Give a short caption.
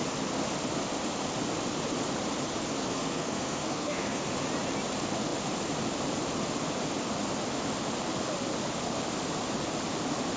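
Waterfall: falling water rushing in a steady, loud, unbroken wash of noise.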